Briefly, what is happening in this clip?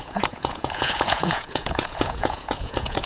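Quick, irregular thumps and clicks of a paintball player's footsteps and gear as he runs and scrambles through long grass, picked up close by a camera he is wearing.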